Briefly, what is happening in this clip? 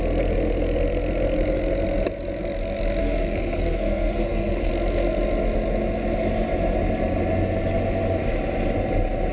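ATV engine running on a gravel road.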